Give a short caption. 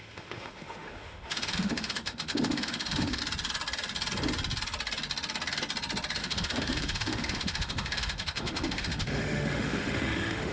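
Boat trailer winch ratcheting in a rapid run of clicks as the aluminium tinny is cranked onto its trailer, with a few dull knocks.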